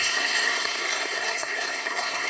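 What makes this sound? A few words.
crowd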